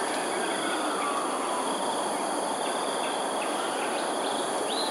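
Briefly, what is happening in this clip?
Steady chorus of insects, their shrill drones running unbroken, with a few faint, short bird chirps now and then.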